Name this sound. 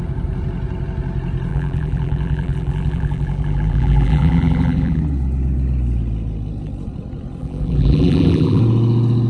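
car engine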